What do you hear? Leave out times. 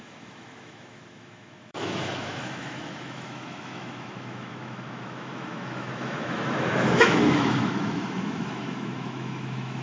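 Heavy diesel trucks loaded with sugarcane going by on a road.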